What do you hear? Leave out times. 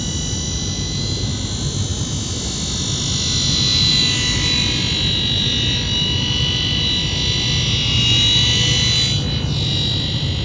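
Helimax Black Hawk RC scale helicopter in flight: a high-pitched whine of several steady tones that swells and fades several times as the model passes nearer and farther.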